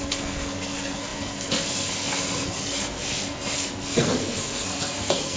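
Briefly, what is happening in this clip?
Fried rice being stir-fried in a steel wok.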